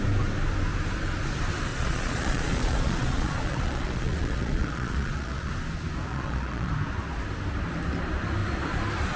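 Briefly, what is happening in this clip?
Street traffic on a wet road.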